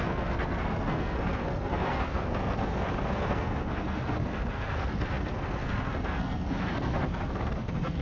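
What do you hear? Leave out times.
Heavy wind noise on the microphone at highway speed over the steady drone of a Suzuki Katana's inline-four engine.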